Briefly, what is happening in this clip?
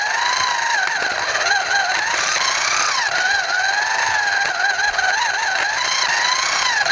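Scalextric slot car's small electric motor whining as it laps the track, heard on board the car, its pitch rising and falling with the throttle.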